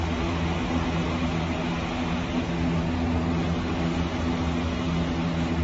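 A steady mechanical hum with several constant low tones over an even hiss, running without change, like a motor or fan.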